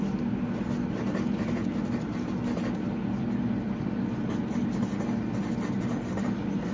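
A pen writing on a paper sticky note, stroke after stroke, over a steady low hum.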